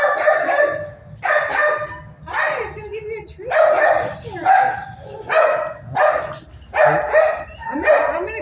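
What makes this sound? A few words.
dog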